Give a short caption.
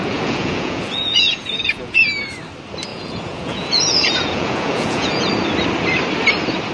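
Wind and lapping water on the lake.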